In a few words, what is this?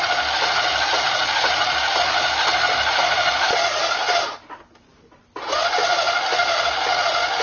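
sewing machine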